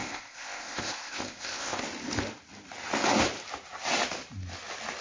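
Bubble wrap and a padded plastic mailer crinkling and rustling in irregular bursts as hands pull them off a package, the loudest rustle about three seconds in.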